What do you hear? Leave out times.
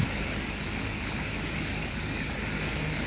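Sailing yacht motoring across calm water.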